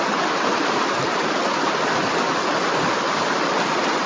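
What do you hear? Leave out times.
Shallow river riffle rushing over rocks, a steady, even flow of white water close to the microphone.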